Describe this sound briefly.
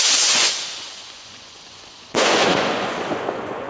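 Explode Swirl firework rocket: its fuse fizzes.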